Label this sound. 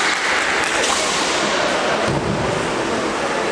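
kendo kiai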